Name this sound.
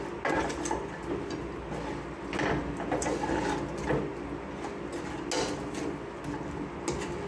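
spatula and wok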